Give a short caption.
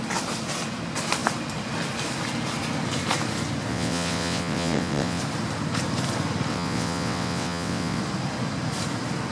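Steady outdoor background noise.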